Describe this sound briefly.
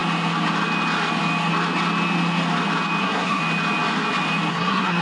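Spindle sander running steadily, with a rubber belt-cleaner stick pressed against its spinning sanding sleeve to clear sawdust clogging from the abrasive. The motor gives a steady hum with a thin high whine above it.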